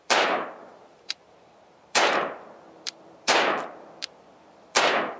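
Four slow, aimed shots from a Radical Firearms 7.5-inch AR-15 pistol in 5.56, spaced about one and a half seconds apart, each followed by a faint sharp tick.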